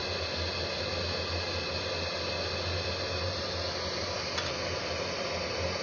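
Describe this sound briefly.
Steady FM radio static hiss from a Sihuadon R-108 receiver tuned to 71.55 MHz, where no station broadcasts. A single button click comes late on.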